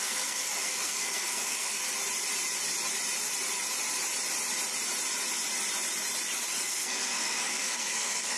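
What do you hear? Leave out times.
Sawmill band saw running and cutting lengthwise through a log, a steady, unbroken whine and hiss at an even level.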